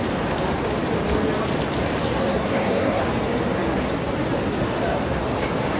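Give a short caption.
Steady, high-pitched chorus of insects over a low background hum of city noise.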